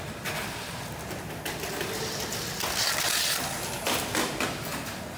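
Tamiya Mini 4WD cars running on a plastic race track: a busy clatter of clicks and knocks as they hit the lane walls, with a louder, hissing rush of cars passing about two and a half seconds in.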